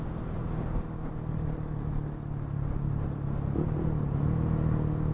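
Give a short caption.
Motorcycle engine running steadily while riding, with road and wind noise.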